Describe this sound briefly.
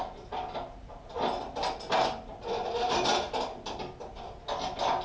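Hand tools and steel bolts clinking and rattling against the steel mounting brackets of a Betstco EFGC-155 flail mower as the bracket bolts and nuts are worked. The sound comes in irregular bursts of small metallic knocks and clatters, with quieter stretches between.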